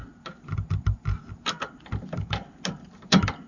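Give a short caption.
Scattered clicks, taps and small knocks of plastic and metal parts as hands fit a new turn signal switch onto a semi truck's bare steering column.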